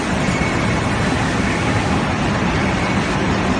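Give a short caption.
Steady, even machinery din of wire-and-cable making machinery running, including a 1250 mm single-twist cabling machine for power cable.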